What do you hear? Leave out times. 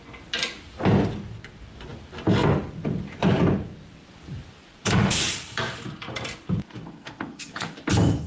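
Air-powered pop rivet gun worked against aluminium boat framing: a series of about eight sharp clunks, each with a short noisy burst, at irregular intervals.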